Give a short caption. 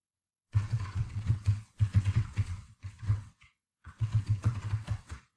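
Typing on a computer keyboard: quick runs of keystrokes broken by short pauses.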